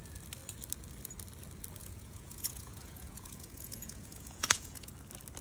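Bonfire of dry stalks burning: scattered crackles and pops over a steady low rush, with one sharp crack about four and a half seconds in.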